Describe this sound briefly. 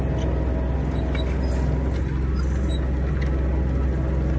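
Tractor engine running steadily at working speed, pulling a mounted disc harrow that turns the soil under the vine row, with a few faint high squeaks over the engine.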